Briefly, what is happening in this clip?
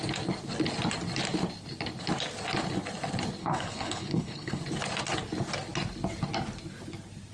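Hand-cranked wooden cam toys in operation: irregular clicking and knocking of the wooden cams, followers and axle as the crank is turned.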